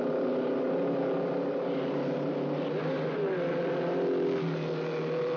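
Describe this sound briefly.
Motorcycle engines running at speed, their pitch rising and falling as they rev.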